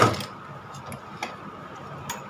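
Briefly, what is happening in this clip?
JACK industrial lockstitch sewing machine stitching the overlapped ends of an elastic waistband closed. A steady hum runs throughout.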